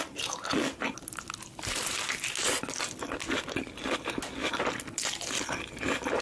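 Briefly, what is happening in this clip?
Close-miked ASMR eating of breaded fried onion rings and a burger.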